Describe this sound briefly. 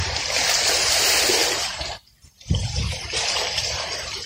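Outdoor wind and water noise: wind buffeting the microphone in uneven low rumbles over a steady wash of sea water against the rocks.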